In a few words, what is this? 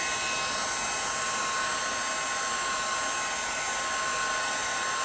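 hiss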